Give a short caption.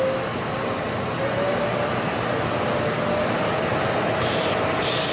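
PAWSPIK pet grooming vacuum's motor running with a steady whine over the rush of suction.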